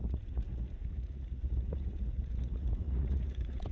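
Mountain bike riding over a rough trail: wind buffets the microphone over a steady rattle and clatter of small knocks from the bike.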